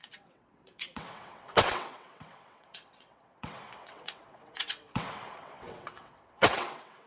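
Pistol shots fired at an unhurried pace, about five over the stretch, each with a ringing echo trailing off. Lighter, sharper cracks come between them.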